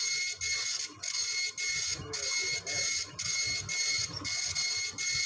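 Epson LQ-2190 24-pin dot matrix printer printing a test page: a loud, high-pitched buzzing of the print head as it strikes across each line, broken by a brief pause about once a second at each line's end.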